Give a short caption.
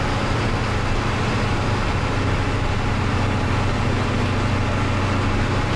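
City bus engine running steadily under way, with road noise from tyres on a wet road, heard from inside the bus.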